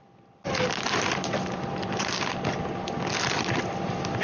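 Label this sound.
plastic bag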